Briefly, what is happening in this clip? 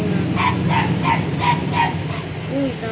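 A dog barking in quick runs of two to four short, sharp barks, over a steady low hum.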